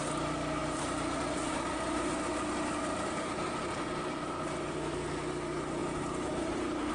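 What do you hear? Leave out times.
Predator 2000 inverter generator running steadily.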